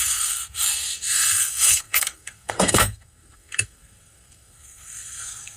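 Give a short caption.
Paper being pressed and rubbed down onto a gel printing plate by hand and with a clear hand roller.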